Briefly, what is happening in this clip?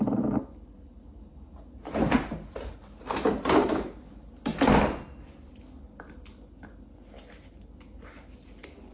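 A refrigerator door being opened and shut.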